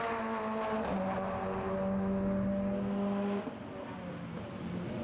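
Race car engine running on track, holding a near-steady note. Its pitch steps slightly lower about a second in, and it drops in level a little before four seconds in.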